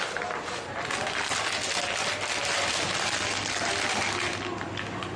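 Thin plastic bag crinkling and rustling as hands rummage in it, busiest in the middle and dying down near the end.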